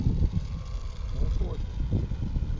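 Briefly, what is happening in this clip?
Wind buffeting the microphone.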